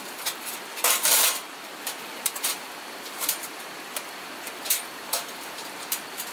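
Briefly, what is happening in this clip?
Stainless steel folding fire stand being unfolded and assembled: metal panels and legs clinking and clattering against each other in irregular clusters.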